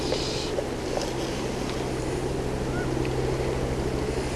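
River water flowing steadily, with wind rumbling on the microphone.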